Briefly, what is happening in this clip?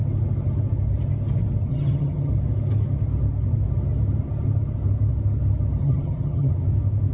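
Car cabin noise while driving slowly: a steady, loud low rumble of engine and road.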